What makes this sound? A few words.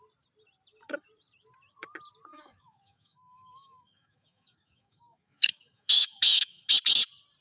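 black francolin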